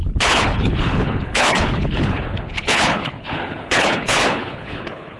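Shotgun blasts at ducks overhead, about six shots in a ragged volley over roughly four seconds.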